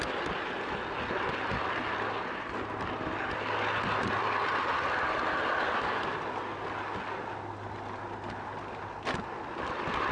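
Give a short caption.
Garden-scale model train running along its track with the camera aboard: a steady low motor hum under wheel-on-rail noise that swells and fades, with a few sharp clicks over rail joints.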